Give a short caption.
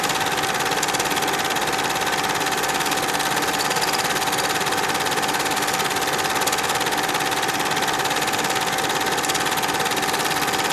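Super 8 film projector running: a steady mechanical whir with a constant tone, unchanged throughout.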